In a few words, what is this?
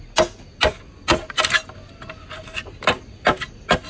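chopping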